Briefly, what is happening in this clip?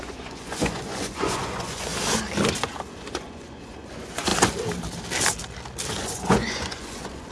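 Rummaging through trash inside a dumpster: plastic garbage bags crinkling and rustling, with irregular knocks and thuds from cardboard boxes and other items being shifted.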